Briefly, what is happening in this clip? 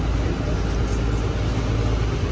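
A boat's engine running, a steady low rumble under a hiss of wind and water.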